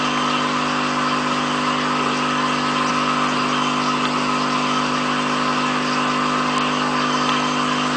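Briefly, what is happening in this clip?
Aquarium equipment humming steadily, a constant motor-like drone with several held tones and an even hiss over it.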